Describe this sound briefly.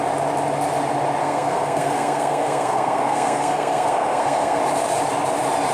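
Alstom Metropolis metro train's traction motors pulling away and accelerating, heard from inside the car.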